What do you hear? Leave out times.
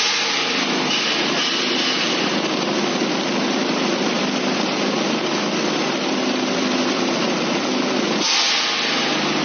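Flexible screw conveyor running: its drive motor hums steadily while granules hiss through the spiral inside the tube and drop out at the discharge chute.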